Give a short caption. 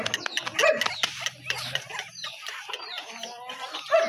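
Puppies yapping in short, high-pitched barks, repeated in runs of several with brief pauses between runs.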